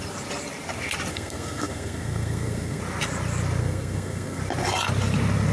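Metal serving spoon clinking and scraping against a steel pot of curry, a few sharp clicks with a cluster of them near the end. A low steady rumble sets in underneath about one and a half seconds in.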